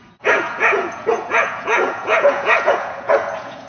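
A dog barking in a rapid run of short barks, about three a second, starting about half a second in.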